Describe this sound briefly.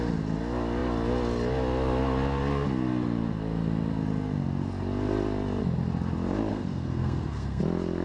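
Dirt bike engine running hard over rough ground, its revs rising and falling repeatedly as the throttle is worked, with a sudden drop in pitch several times.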